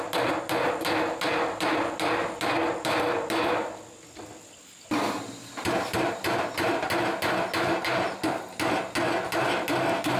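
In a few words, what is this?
hammer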